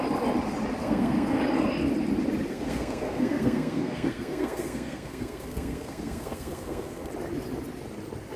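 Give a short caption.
Street traffic: a motor vehicle's engine running and passing.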